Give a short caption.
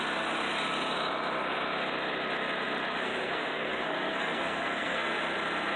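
Riding lawn mower engine running steadily at an unchanging speed, heard from the driver's seat.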